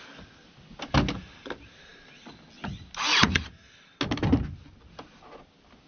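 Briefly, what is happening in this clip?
Ryobi 18V One+ AirStrike cordless brad nailer firing 18-gauge brad nails into wood.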